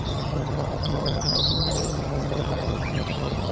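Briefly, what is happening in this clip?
A bird calling repeatedly.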